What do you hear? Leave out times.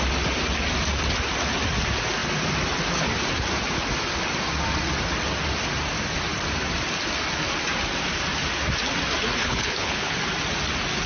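Heavy rain pouring steadily onto a flooded road, a constant hiss of rain striking the floodwater.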